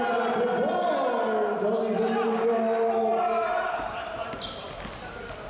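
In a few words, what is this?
basketball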